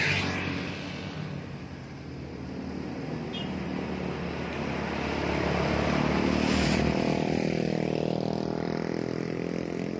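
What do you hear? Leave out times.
Road traffic passing one vehicle at a time, motorcycles and a car among them.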